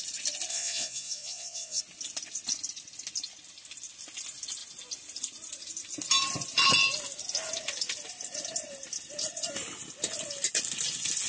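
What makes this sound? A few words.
frying oil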